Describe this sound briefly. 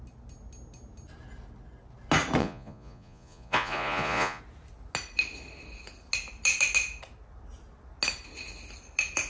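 Kitchen utensils and dishes clinking.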